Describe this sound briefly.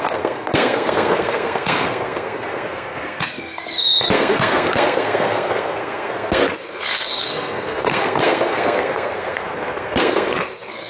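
Aerial fireworks going off in a rapid string of sharp bangs.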